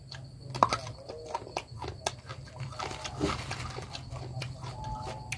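A person chewing a mouthful of food close to the microphone, with faint, irregular wet clicks and lip smacks.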